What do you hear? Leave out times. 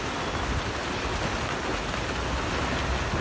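Landslide debris and rocks pouring down a hillside, making a steady rushing noise.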